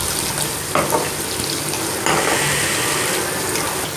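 Butter sizzling and bubbling as it cooks down into ghee in a thick-bottomed kadai, its water still boiling off under a foam of large bubbles. A ladle stirring it clinks sharply against the pan twice, about a second in and again just over two seconds in.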